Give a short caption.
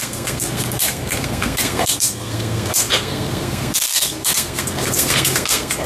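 Hair-cutting scissors snipping wet hair close to the microphone: sharp metallic snips at an irregular pace, some in quick runs of several.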